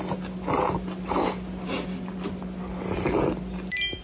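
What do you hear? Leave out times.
Ramen noodles being slurped in a string of short, loud slurps over a steady low hum.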